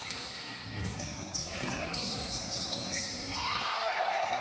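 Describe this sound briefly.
Basketball game in a large, echoing gym.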